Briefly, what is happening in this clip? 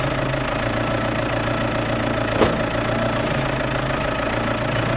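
Ford 755 backhoe loader's diesel engine running steadily.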